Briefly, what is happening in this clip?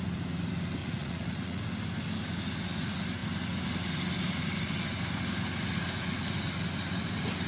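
Gatra rice combine harvester running steadily as it cuts and threshes rice.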